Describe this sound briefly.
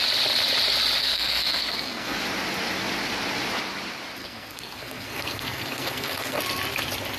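Fish frying in hot oil in a wok.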